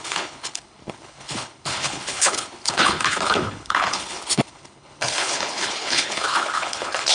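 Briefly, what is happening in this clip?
Packing material being handled: plastic and foam wrapping crinkling and rustling in irregular bursts, with styrofoam rubbing, as the statue's base is unwrapped and lifted out of its styrofoam tray.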